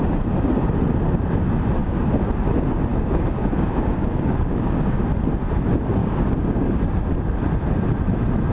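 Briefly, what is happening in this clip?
An Aston Martin driving at low speed, heard from a camera on its bonnet: a steady wind rumble on the microphone over the car's engine and tyre noise.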